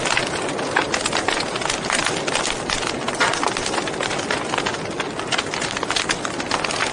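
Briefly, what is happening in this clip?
Wood fire in a fireplace crackling.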